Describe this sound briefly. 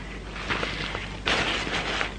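Lightweight nylon packable daypack rustling as it is handled and lifted, the fabric and straps shifting on and off.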